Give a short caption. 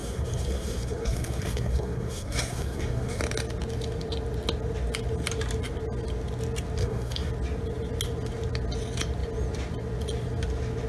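A Flexcut detail knife slicing and prying small chips from a block of basswood: faint, scattered short cuts and scrapes. A steady low hum runs underneath.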